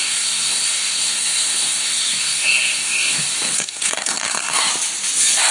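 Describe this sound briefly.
Steady high hiss of insects with a few short bird chirps.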